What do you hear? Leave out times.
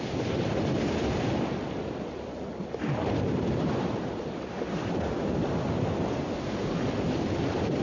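Heavy storm surf breaking and rushing on the shore, with strong wind buffeting the microphone.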